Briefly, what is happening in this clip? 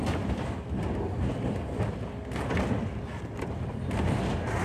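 Hong Kong double-decker tram running along its street track, heard from inside the upper deck.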